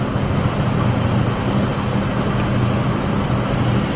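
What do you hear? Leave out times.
Steady whir of a small electric fan or blower on a workbench.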